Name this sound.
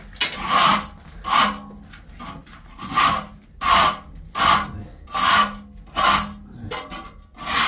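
scraping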